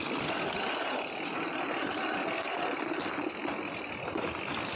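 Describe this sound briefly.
Mountain bike being ridden along a dirt trail: a steady rush of tyres rolling over the ground, with scattered knocks and clatters from the bike over bumps and roots.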